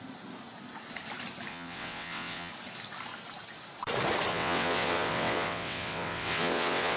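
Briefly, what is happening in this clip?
A Muscovy duck bathing in a shallow puddle, splashing and trickling water.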